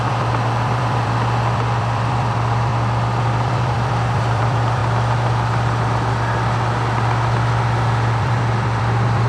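Heavy construction-machine diesel engine running steadily at a constant pitch with a strong low hum.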